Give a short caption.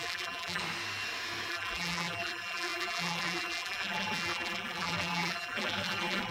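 Electric hand mixer running steadily on its turbo setting, its beaters whisking cake batter in a bowl, with a continuous motor hum and high whine.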